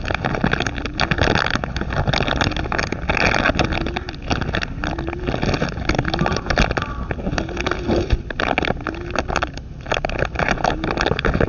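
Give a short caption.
Plastic chocolate-bar wrapper crinkling and tearing as fingers peel it open, with quiet, irregular crackles.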